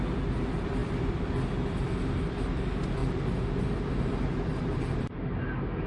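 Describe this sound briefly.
Steady engine and tyre noise inside the cabin of a moving car.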